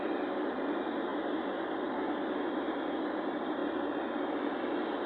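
Steady rushing road and engine noise of a vehicle being driven at an even pace, with no change in pitch or loudness.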